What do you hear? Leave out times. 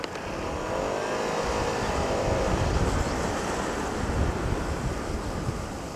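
Motor scooter being ridden.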